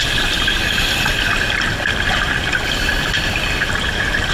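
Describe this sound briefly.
Underwater sound through an action camera's housing: a steady crackling hiss.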